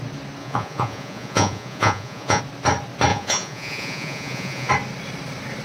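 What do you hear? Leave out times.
Heavy steel cleaver chopping mutton on a wooden chopping block.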